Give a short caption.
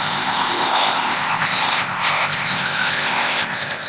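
Several demolition derby cars' engines running at once, revving up and falling back in pitch over and over, over a dense rumble of engine and exhaust noise.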